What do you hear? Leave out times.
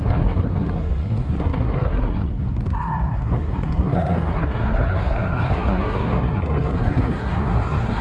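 Steel roller coaster train running through its course, heard from the front row: a steady rush of wind and a low rumble of the wheels on the track. Riders scream and yell in short rising and falling cries at several points.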